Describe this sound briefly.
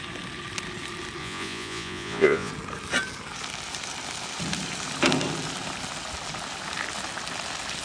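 Meat and potato chunks frying in a metal pan over an open wood fire, a steady sizzle that slowly grows louder.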